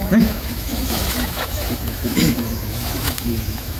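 A few short pitched vocal sounds: a brief one about half a second in and another a little past two seconds, with fainter ones between, over a low outdoor background.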